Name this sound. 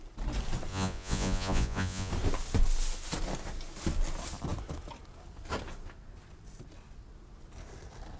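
footsteps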